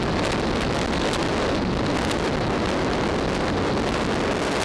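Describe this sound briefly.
Steady rush of wind noise on the microphone of a camera mounted on a motorcycle riding at road speed, mixed with road and motorcycle noise; no engine note stands out, and the level hardly changes throughout.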